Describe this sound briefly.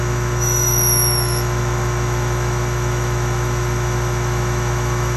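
Steady hum of laboratory oxygen-measurement equipment, chiefly a Sable Systems FoxBox oxygen analyser.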